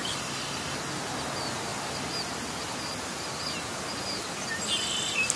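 Steady outdoor background hiss with faint, scattered bird chirps, a few more of them near the end.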